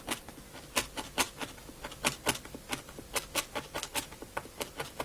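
A felting needle stabbing again and again into wool on a foam block, making a string of small, sharp, irregular ticks, about four or five a second. The wool is rolled around a wooden skewer, and now and then the needle bumps against the stick inside.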